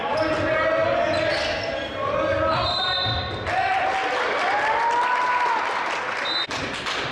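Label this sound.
basketball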